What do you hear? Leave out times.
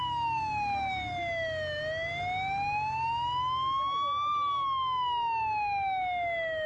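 Emergency-vehicle siren. A fainter tone climbs slowly over a low steady hum.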